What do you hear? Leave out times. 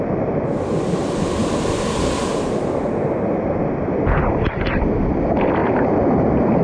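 Salat Dai waterfall rushing, a loud, steady wash of falling water.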